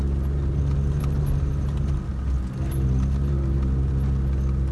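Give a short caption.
Toyota Tacoma pickup's engine running under way on a dirt trail, heard from inside the cab as a steady drone.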